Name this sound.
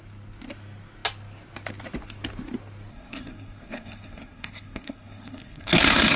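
electric screwdriver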